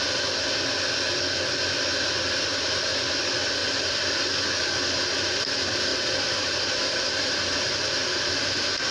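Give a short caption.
Steady hiss of a pan of keema and potato curry simmering on a gas stove.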